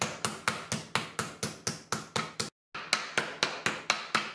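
Meat mallet pounding a pork chop on a wooden cutting board, tenderizing and flattening it thin: a steady run of about four blows a second, broken by a short gap about two-thirds through, stopping just before the end.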